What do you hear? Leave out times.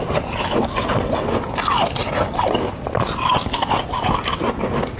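Dense, crackly crunching and chewing of frost ice as a person bites into and chews white, snowy chunks of freezer frost. A few louder, sharp cracks are scattered through it.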